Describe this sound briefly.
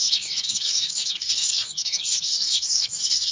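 Dense, unbroken chorus of many small songbirds chirping and trilling at once, a busy mixed bird-lure call. A short rising note cuts through now and then.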